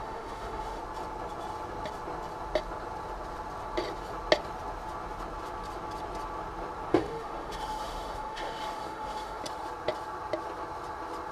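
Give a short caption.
Scattered light clicks and knocks over a steady hum.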